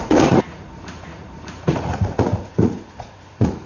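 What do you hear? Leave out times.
The chain reaction of a homemade Rube Goldberg dog feeder: books knocking over one after another on a wooden table.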